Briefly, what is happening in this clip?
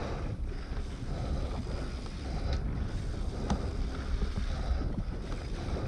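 Onboard sound of a mountain bike descending fast on a dirt and stone trail: wind buffeting the microphone over the rumble of the tyres, with frequent short rattles and knocks from the bike over bumps.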